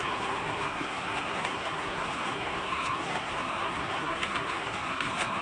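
Steady rain and gusty wind, an even hiss with a few faint ticks in the second half.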